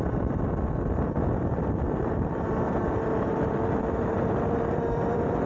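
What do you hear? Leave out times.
Two-stroke racing kart engine running hard under dense low rumbling noise.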